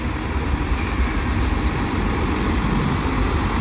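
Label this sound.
diesel railcar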